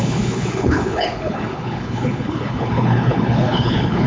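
Steady low hum of an inflatable air track's electric blower, with one sharp thump about a second in and faint children's and adults' voices.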